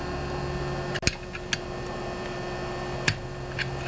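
A handful of short metallic clicks and ticks as a screwdriver works the flywheel key out of a Tecumseh lawnmower engine's crankshaft keyway, over a steady electrical hum.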